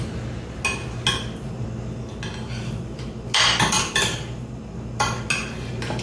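Metal spoon clinking and scraping against a glass baking dish while stirring boiled potato cubes, with a handful of irregular clinks, the loudest a little past halfway.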